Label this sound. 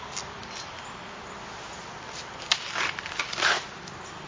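longsword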